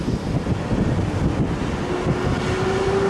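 Wind rumbling on the microphone, a dense, uneven low rumble. A single steady low hum joins in near the end.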